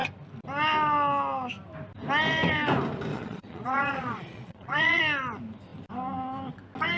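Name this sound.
cat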